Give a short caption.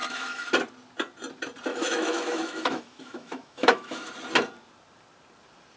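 Clinks and knocks of steel stove parts and chimney pipe being handled and fitted together.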